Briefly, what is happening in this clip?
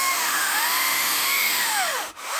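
Makita DUC306 twin-18 V brushless cordless chainsaw running, its high motor whine dipping in pitch again and again as the chain bites into branches and logs.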